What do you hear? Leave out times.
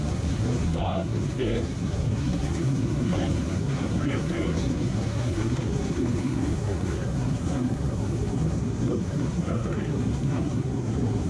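Hot tub jets running: a loud, steady rush of churning water that starts suddenly and holds evenly.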